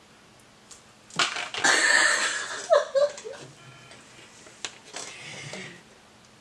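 A thin disposable plastic water bottle crackling loudly as it is grabbed and squeezed, with a short burst of laughter about two and a half seconds in, then crackling again as the bottle is drunk from near the end.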